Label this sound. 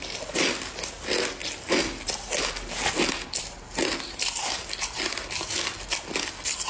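ice chewing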